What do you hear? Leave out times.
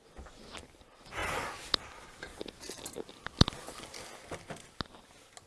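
Scattered sharp clicks and knocks with crackling and rustling between them, picked up on a sound recording.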